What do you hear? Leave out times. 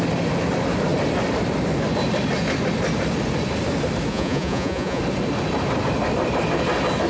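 Loaded-looking BNSF covered hopper cars of a freight train rolling past at close range, a loud, steady noise of steel wheels running on the rails.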